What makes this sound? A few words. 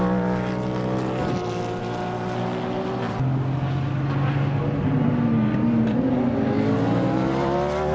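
race car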